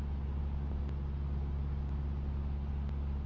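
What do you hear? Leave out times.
Cessna 152's four-cylinder Lycoming piston engine and propeller running at a steady, unchanging speed: a constant low drone.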